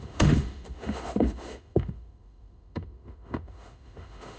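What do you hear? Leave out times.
2018 Mitsubishi Outlander third-row seats being raised and latched and their headrests fitted: a series of plastic and metal thunks and clicks.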